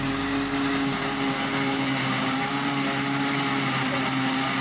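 Self-propelled forage harvester chopping grass from a windrow, with a tractor and trailer running alongside it: a steady diesel engine drone with a rushing noise over it.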